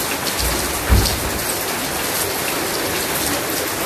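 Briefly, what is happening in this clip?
Steady rain falling on leafy foliage, an even hiss of drops.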